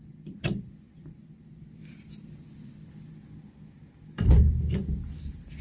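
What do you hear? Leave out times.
Handling noises at a sliding closet door's plastic floor guide.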